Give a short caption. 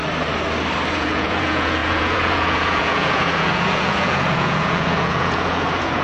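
A motor vehicle's engine passing.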